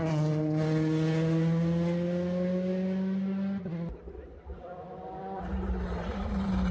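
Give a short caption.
Two rally cars, one after the other, accelerating hard out of tight bends. Each engine climbs steadily in pitch with brief gear-change breaks.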